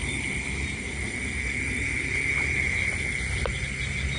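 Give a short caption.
Night insect chorus: crickets trilling steadily on one high pitch.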